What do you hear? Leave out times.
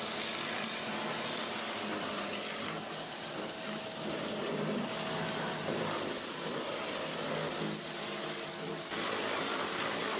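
High-pressure water spray from a pressure-washer lance blasting caked mud off an excavator's steel crawler track: a steady spray hiss over the steady hum of a running engine.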